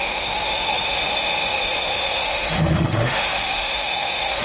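Mercedes 450SLC's 4.5-litre V8 idling evenly on all cylinders, then blipped by hand on the throttle twice, about two and a half seconds in and again near the end, each rev rising and falling quickly. A sharp pop comes just as the second rev starts: a backfire.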